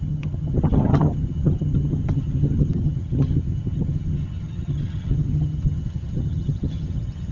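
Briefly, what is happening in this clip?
Wind rumbling on the microphone.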